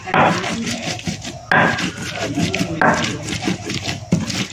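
Raw chilies being ground by hand in a hand grinder: three sharp knocks about a second and a half apart, with a rough scraping and rubbing between them.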